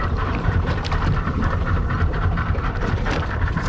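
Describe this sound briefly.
Boat engine running steadily at trolling speed, a continuous low hum, with wind noise on the microphone.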